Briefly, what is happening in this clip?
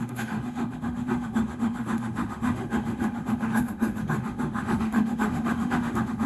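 Hands burnishing a rub-on decor transfer through its plastic carrier sheet onto a tin sap bucket: steady rubbing and scraping of plastic against the metal.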